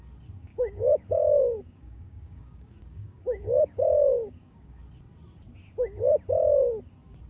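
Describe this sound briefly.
Spotted dove cooing.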